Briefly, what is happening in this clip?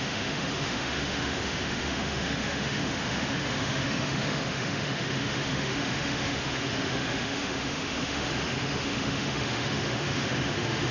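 Herbold HV50 plastic agglomeration line running: a loud, steady machine noise of motors and a blower, a dense even rush over a low hum.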